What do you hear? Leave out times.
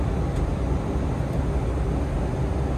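Steady low rumble inside the passenger cabin of an Airbus A320 descending to land: jet engines and rushing airflow on the fuselage, with a couple of faint ticks.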